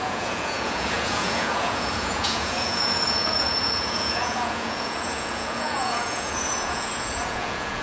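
Shinkansen 700 series train running along a station platform and slowing, a steady rumble of the cars going by. In the last few seconds, thin high-pitched squeal lines appear over it.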